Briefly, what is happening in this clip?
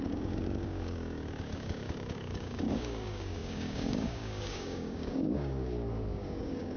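Dirt bike engine working slowly through rough woods, its revs rising and falling as the throttle is blipped, with several sharp rev rises along the way.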